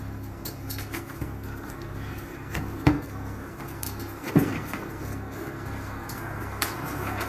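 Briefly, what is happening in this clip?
Hands kneading a stiff butter-and-flour shortbread dough on a worktable.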